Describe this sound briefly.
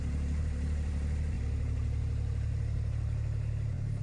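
JCB 8018 mini excavator's diesel engine running steadily under the operator.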